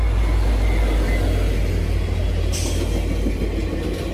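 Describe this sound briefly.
VIA Rail passenger train passing close by.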